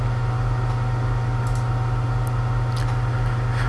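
Steady low hum with a few faint computer clicks, about two to three seconds in, as the on-screen image is zoomed.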